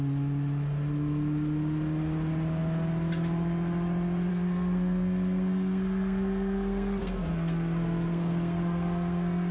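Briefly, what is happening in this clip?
A MINI race car's engine heard onboard at racing speed. It climbs in pitch under acceleration.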